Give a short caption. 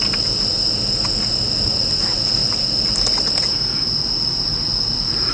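A steady, high-pitched insect trill, like crickets, over a low background rumble, with a few faint clicks here and there.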